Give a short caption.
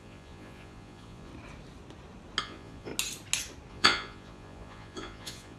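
A metal spoon and fork clinking against a ceramic dinner plate while eating.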